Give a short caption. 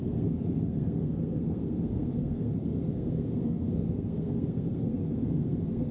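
Airbus A320 engine and airflow noise heard inside the passenger cabin as the jet climbs out after take-off: a low, steady rumble that does not change, with a faint constant hum in it.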